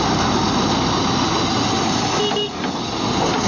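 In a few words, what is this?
truck engine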